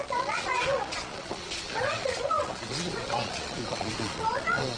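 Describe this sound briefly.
Indistinct voices of several people talking in the background.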